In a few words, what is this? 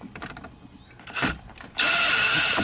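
cordless drill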